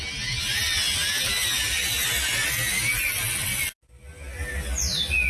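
Axial SCX24 mini RC crawler's small electric motor and gears whirring as it drives through grass, the pitch wavering with the throttle. It cuts off abruptly about three and a half seconds in, and a couple of falling whistled chirps follow.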